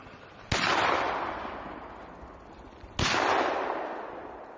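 Two shotgun shots about two and a half seconds apart, each fading away in a long echo: a hunter firing twice at a ruffed grouse.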